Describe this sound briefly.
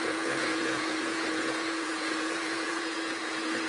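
Kenwood electric hand mixer running steadily at one speed, its beaters whipping egg yolks and sugar, with an even motor hum.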